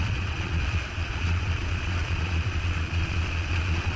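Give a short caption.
Motorcycle at freeway speed: a steady, loud rush of wind over the microphone, with a low, even drone of engine and road noise beneath it.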